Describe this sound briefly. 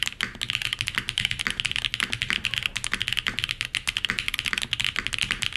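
Gasket-mounted gok 7V mechanical keyboard with an FR4 plate, plate foam and lubed, filmed Black Cherry Pie linear switches being typed on. A few separate key presses come first.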